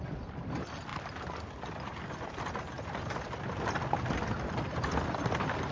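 Horse-drawn wooden carriage on gravel: hooves clip-clopping and the spoked wheels crunching over the stones, a busy stream of clicks growing louder in the second half.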